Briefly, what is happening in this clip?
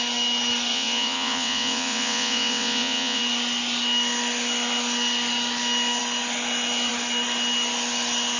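Milwaukee M18 FUEL 2724-20 brushless cordless leaf blower running steadily at full throttle on its high-speed setting: a rush of air with a steady whine over it.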